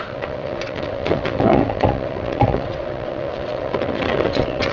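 Plastic wiring-harness connectors being pushed and clicked into the back of a car's CD player/stereo head unit, with scattered clicks, knocks and rattles from handling the metal-cased unit; the loudest knocks come a little under two seconds in and again a second later. A faint steady hum runs underneath.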